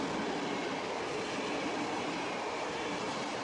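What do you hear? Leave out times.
An electric passenger train approaching and passing close by at speed.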